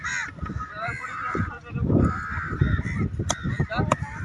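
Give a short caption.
A cleaver chopping through fish on a wooden log block.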